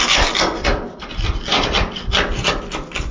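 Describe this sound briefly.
A metal hand tool scraping dirt and gravel out of a crack in a gold dredge's steel trommel, in a series of short, uneven scraping strokes.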